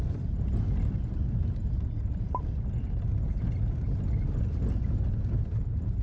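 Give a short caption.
Steady low rumble of a car driving, heard from inside the cabin: engine and road noise.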